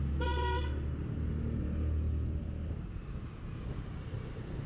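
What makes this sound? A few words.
motorcycle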